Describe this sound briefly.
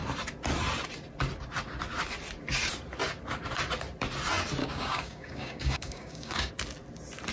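Bookbinding folders and a hand rubbing and scraping over book cloth and binder's board, with scattered light taps and clicks as the cloth is pressed down onto the case.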